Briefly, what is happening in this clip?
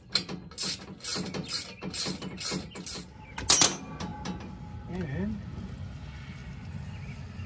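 Steel mixer stand frame handled on a steel-sheet worktop: a string of metal clanks and knocks.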